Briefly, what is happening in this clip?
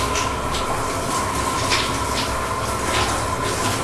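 Shower running steadily: a constant hiss of falling spray, dotted with many small, sharp splashes of drops.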